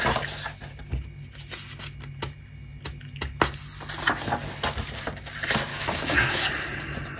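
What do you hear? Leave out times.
Pages of a paperback colouring book being turned by hand: soft paper rustling and brushing with a few light flicks as several pages are turned in turn.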